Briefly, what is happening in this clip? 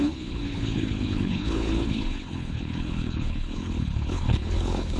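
Husqvarna FC450 four-stroke single-cylinder dirt bike engine under hard riding, revving up and dropping back again and again as the rider throttles, shifts and brakes along the trail.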